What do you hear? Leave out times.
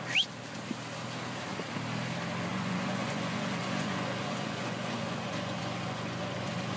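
Golf cart running steadily as it drives along, its motor giving an even low hum over the rumble of travel.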